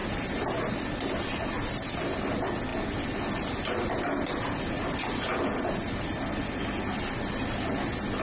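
A metal spatula scraping and knocking against a frying pan as food is stirred on a gas burner: irregular scrapes and clinks over a steady rushing background noise.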